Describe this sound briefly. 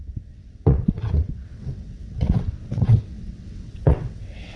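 Metal spoon knocking and scraping on a tabletop as it scoops up sticky glitter slime.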